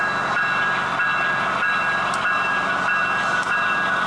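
HO scale model of an SD70M-2 diesel locomotive running: a steady, unbroken hiss with a high, even whine and a low hum underneath.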